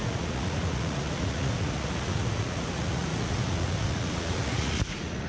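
FlowRider surf simulator's pumped sheet of water rushing over the wave surface: a loud, even rush with a steady low hum beneath.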